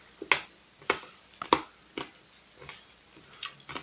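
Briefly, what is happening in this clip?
Hard peppermint candy cane being bitten and crunched between the teeth close to the microphone: a string of sharp, irregularly spaced cracks.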